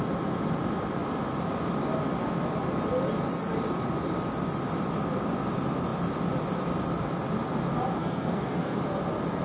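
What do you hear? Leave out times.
Electric passenger train moving along the track, a steady rumble of wheels on rail with a thin steady squeal above it.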